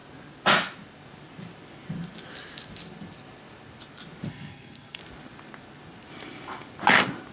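Two sharp knocks, one about half a second in and a louder one near the end, with faint light clicks between them.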